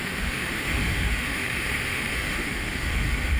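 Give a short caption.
Sea surf breaking and washing over coastal rocks: a steady rushing wash that swells and eases, with wind buffeting the microphone.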